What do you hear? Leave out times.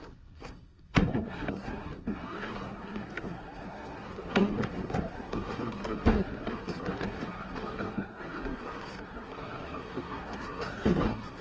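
Element RC Enduro Trail Runner scale crawler's electric motor and geartrain whining, the pitch wavering up and down with the throttle, with several sharp knocks as the truck works over the trail. Heard close up from a camera mounted on the truck itself.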